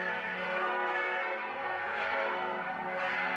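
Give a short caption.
Full peal of eight swinging church bells of the Archabbey of St. Ottilien, tuned F♯, A, C♯, E, F♯, G♯, A, B (bell 3 on B left silent), ringing together. Their strokes overlap without a break into a dense, steady wash of ringing.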